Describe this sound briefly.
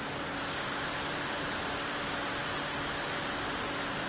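Radio-controlled model P-51's motor and propeller running at one steady pitch in flight, under heavy wind rush over the airframe.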